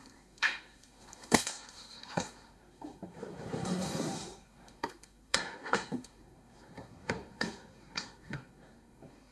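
The wooden stock of an M1 Garand being handled and fitted onto the rifle's barrelled action: a run of wooden and metal knocks and clicks, the sharpest about one and a half seconds in, with a scraping rub lasting about a second and a half around the middle.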